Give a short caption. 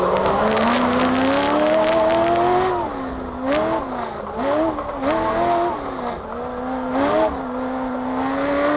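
A rock racing buggy's engine revving up and down over and over, heard from the cockpit.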